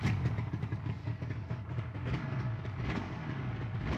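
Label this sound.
motorcycle engine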